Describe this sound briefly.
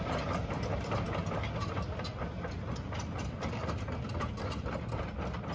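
Volvo EC140EL crawler excavator's diesel engine running.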